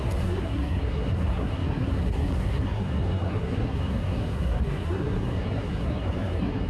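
Steady low rumble of city traffic noise, with no single event standing out.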